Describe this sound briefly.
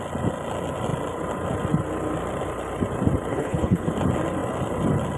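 Motor scooter's small engine running steadily as it is ridden along at road speed, with wind buffeting the microphone.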